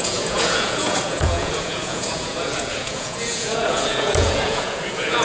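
Darts striking a Winmau Blade bristle dartboard: two sharp thuds about three seconds apart, the first a little under one and a half seconds in, over crowd chatter in the hall.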